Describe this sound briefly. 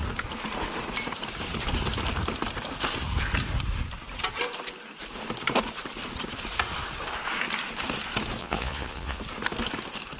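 Mountain bike rolling over rough stone paving: tyres and bike rattling and knocking continuously on the rocks.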